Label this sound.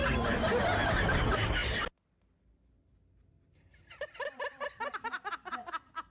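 laughter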